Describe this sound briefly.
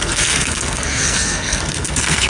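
Hands peeling scaly red palm fruits, the brittle skins crackling and tearing in irregular short bursts, with a few sharp snaps.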